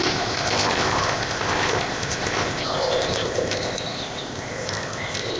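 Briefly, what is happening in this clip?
Feral pigeons feeding in a flock.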